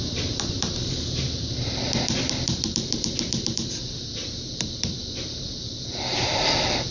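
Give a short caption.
Clicking of a Spypoint Link 3G trail camera's keypad buttons being pressed: two single clicks.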